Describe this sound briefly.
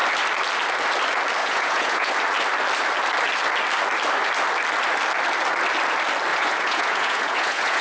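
Audience applauding, a steady, sustained round of clapping that keeps up without a break.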